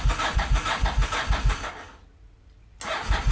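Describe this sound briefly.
A cold motorcycle engine being cranked by its electric starter in an even, rhythmic chug without catching.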